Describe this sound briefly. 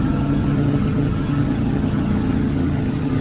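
Suzuki ATV engine running steadily as the quad rides along a dirt trail.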